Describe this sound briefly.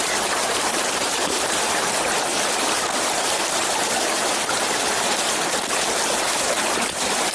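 Shallow mountain stream flowing over stones: a steady rushing of water, with a few small clicks.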